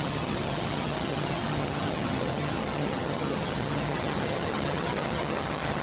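Snowmelt mountain stream rushing and cascading over rocks: a steady, even rush of white water.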